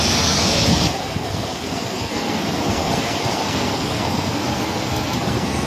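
Rain and car tyres hissing on a wet road, a steady noisy wash. It drops and changes abruptly about a second in.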